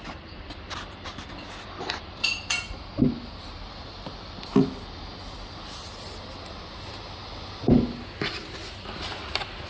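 Handling noise around a laptop: scattered light clicks and knocks, with three louder dull thumps, over a faint steady hiss.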